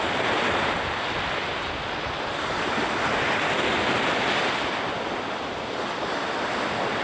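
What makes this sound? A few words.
sea waves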